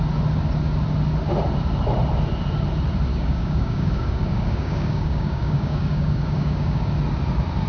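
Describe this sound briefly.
Tohoku Shinkansen E2 series train running, heard inside the passenger cabin: a steady low rumble.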